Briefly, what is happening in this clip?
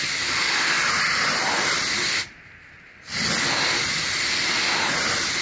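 Can of compressed air spraying in a steady hiss, blowing wet alcohol ink dry.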